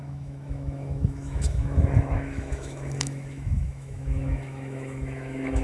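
Single-engine Cessna's piston engine and propeller passing overhead, a steady, even-pitched drone. Wind buffets the microphone in low, irregular thumps.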